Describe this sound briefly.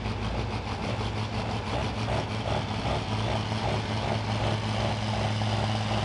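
A John Deere farm tractor's diesel engine under full load, pulling a weight-transfer sled. It runs with a steady, heavy drone, rises slightly as the pull peaks.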